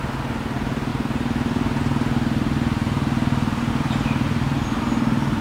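A faint, distant engine running with a low pulsing hum that grows slightly louder from about half a second in, then cuts off at the end.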